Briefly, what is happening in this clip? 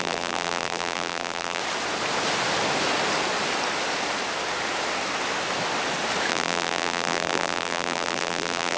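Shallow lake waves washing over and around low shoreline rocks.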